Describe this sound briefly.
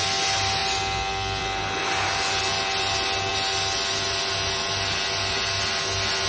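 Small airbrush compressor humming steadily while the airbrush hisses, spraying mica in passes over a bath bomb; the sound dips briefly a few times.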